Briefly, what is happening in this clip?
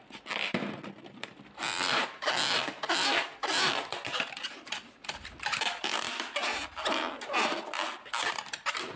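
Hands squeezing and kneading a latex balloon filled with slime, giving irregular squelching and rubbing sounds of the stretched rubber and its contents.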